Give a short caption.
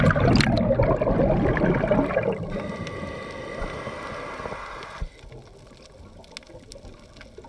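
Scuba diver breathing through a regulator, recorded underwater.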